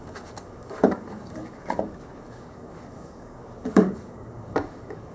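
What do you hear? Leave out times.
Scattered light knocks, taps and scrapes of white PVC pipe being pushed through holes in a plywood board and a plastic bucket lid being handled on a wooden workbench, about a dozen separate knocks.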